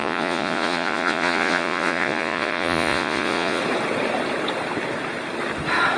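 Small mountain stream running over rocks, its sound slowly fading over the last few seconds.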